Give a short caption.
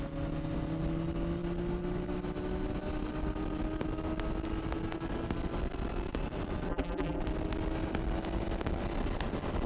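Triumph Trident 660 three-cylinder engine cruising at speed, its note drifting slowly up and down, under heavy wind rumble on the microphone.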